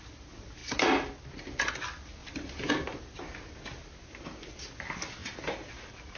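A few light, scattered knocks and taps, the loudest about half a second in, from a small terrier puppy moving about on a mat and nosing at a pig's ear chew.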